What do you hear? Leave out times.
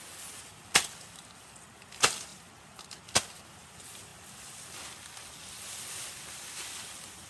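Machete chopping through tall grass stalks.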